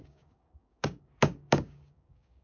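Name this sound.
mallet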